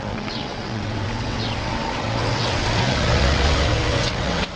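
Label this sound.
motor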